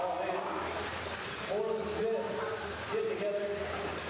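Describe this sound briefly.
An indistinct, echoing voice over the steady whir and clatter of electric 1/10-scale RC buggies racing on a clay track.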